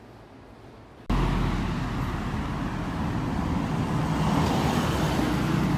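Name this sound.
traffic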